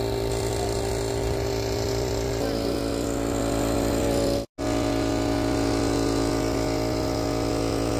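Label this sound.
air compressor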